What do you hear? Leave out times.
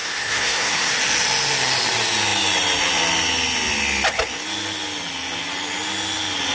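Angle grinder fitted with a core-drill bit boring a hole into a stone stair step.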